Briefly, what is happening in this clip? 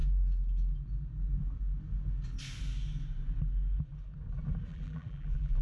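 Wind and ride machinery rumbling on a GoPro riding the gondola of a Huss Top Spin 2 as it swings and flips over.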